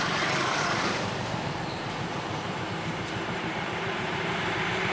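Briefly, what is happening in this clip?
Road traffic.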